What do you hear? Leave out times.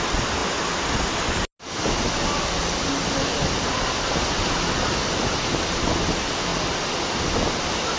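Steady rush of heavy rain at the station.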